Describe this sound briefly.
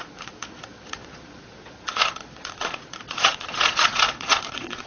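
Plastic 3x3 Rubik's cube being turned by hand.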